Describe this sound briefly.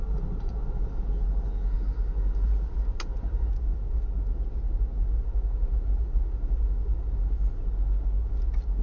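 Amtrak Empire Builder passenger train running at speed, heard from inside the coach: a steady, deep rumble of the car on the rails.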